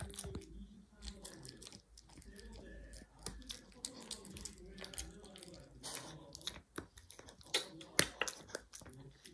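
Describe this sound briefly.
Small curly-coated dog gnawing a hard dog chew held in a hand, with faint irregular crunches and clicks of teeth working the chew.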